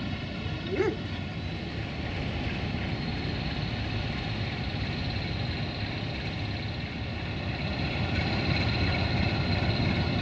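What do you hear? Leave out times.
Loaded oil tank wagons of a freight train rolling slowly past, their wheels squealing in several high, held tones over a steady rumble, with occasional clicks of wheels over the rail joints.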